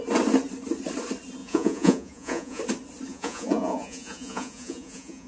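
Plastic packaging crinkling, with clear plastic food-storage containers rubbing and clacking as they are pulled out of a cardboard box. There is a sharp click about two seconds in.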